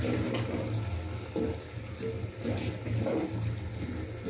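Raw potato chunks dropped one at a time into a pot of simmering curry, each landing with a soft plop, over the faint bubbling of the liquid and a steady low hum.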